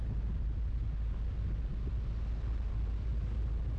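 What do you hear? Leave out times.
Strong wind buffeting the camera microphone: a loud, continuous low rumble that swells and dips.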